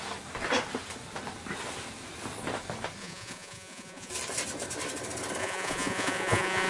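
Miniature brass steam engine (SunnyTech QJ-05) heated by a small alcohol lamp: a few scattered light clicks, then about four and a half seconds in, once the flywheel is flicked by hand, the single piston catches. The engine runs with a rapid, even ticking that grows louder toward the end as it picks up speed.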